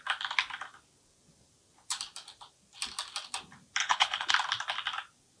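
Computer keyboard typing: four quick runs of keystrokes separated by short pauses, the last and longest about three and a half seconds in.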